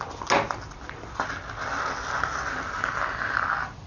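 Sewing thread being drawn through a punched hole in folded paper: a sharp tap about half a second in, then one long, even rasp of the thread sliding through the paper for about two and a half seconds.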